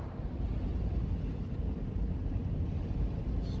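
Wind and road noise rushing in through a vehicle's open side window at highway speed: a steady low rumble that gets louder just after the start.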